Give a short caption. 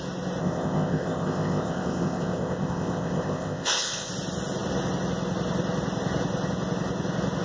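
CSX diesel freight locomotives idling with a steady low rumble.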